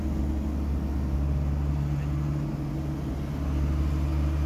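Vehicle engine and road noise heard from inside the cab while driving: a steady low drone, with a second engine note joining about a second in.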